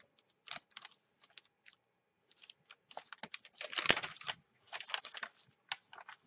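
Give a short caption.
Masking tape pulled off its roll and crumpled notebook paper rustling and crinkling as the pages are pressed flat and turned, in irregular scratchy bursts.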